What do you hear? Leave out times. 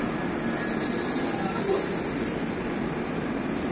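LHB passenger coaches of an express train rolling past at speed.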